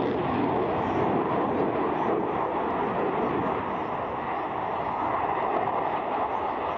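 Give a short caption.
Twin jet engines of a MiG-29 fighter in a display pass.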